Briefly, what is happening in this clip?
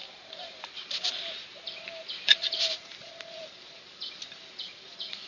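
Chickens clucking softly over and over, with small birds chirping in quick high runs. A few sharp knocks stand out.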